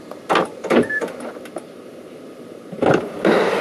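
Two sharp clunks from a car's door locks as it is unlocked, about half a second apart. About three seconds in, the driver's door latch clicks and the door swings open.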